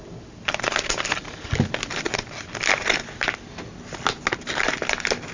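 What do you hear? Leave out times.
Plastic foil blind-bag packet of Lego minifigures being cut open with scissors and pulled open by hand, crinkling in bursts of sharp crackles.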